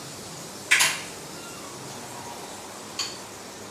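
Butter sizzling steadily in a frying pan on a gas burner. A sharp metal clank comes about a second in, and a lighter click just after three seconds.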